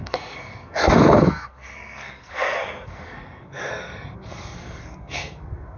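A person breathing hard and gasping close to a phone's microphone. The loudest, longest breath comes about a second in, followed by several shorter puffs of breath.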